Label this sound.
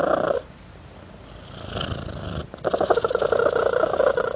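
cat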